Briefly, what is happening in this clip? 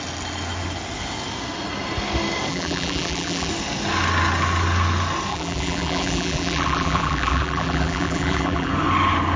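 CNC metal spinning lathe running while its forming roller presses a mild steel blank down onto the spinning mandrel.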